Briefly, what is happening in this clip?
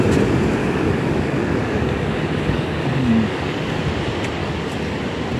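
Steady rush of sea surf and wind on the microphone, with a few faint ticks.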